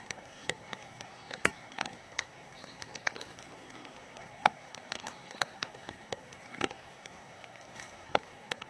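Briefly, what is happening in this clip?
Light rain.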